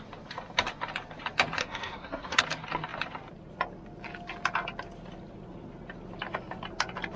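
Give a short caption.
Scattered metal clicks and taps of screws and tools being handled on an aluminium masthead cap.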